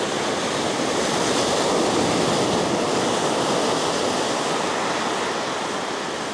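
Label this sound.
surf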